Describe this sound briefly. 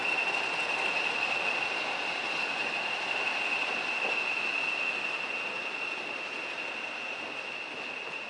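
Class 40 diesel locomotive running with its characteristic high turbocharger whistle, a steady tone over the engine and wheel noise.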